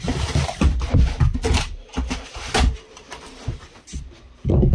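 Handmade tabletop terrain pieces being picked up, slid and set down on a cutting mat: a run of rustling, scraping and sharp knocks, with the loudest knocks just before the end.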